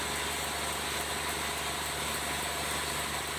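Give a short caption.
Vertical band sawmill running steadily, its blade sawing lengthwise through a large trembesi (rain tree) log into slabs. Steady machine hum under the sawing.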